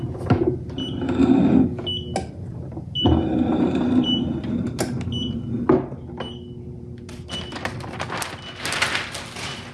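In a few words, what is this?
heat press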